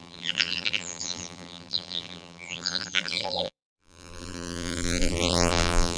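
Small birds chirping and tweeting for about four seconds. Then, after a sudden cut, a motor scooter's engine swells as it approaches and passes close by. The scooter is the loudest sound.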